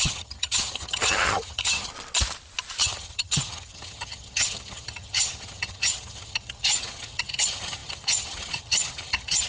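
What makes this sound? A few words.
flint and steel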